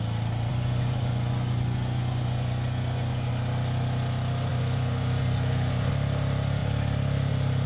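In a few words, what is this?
UTV engine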